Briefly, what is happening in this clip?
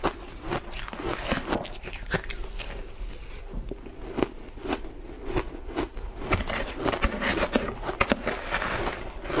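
Shaved blender ice being bitten and chewed close to the microphone, a steady run of crisp crunches and crackles, with a metal spoon scooping and scraping the ice in a plastic cup.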